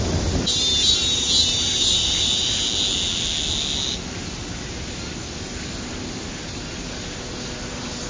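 Insects buzzing in a high, steady drone that starts abruptly about half a second in and stops abruptly about three and a half seconds in, over a steady outdoor hiss.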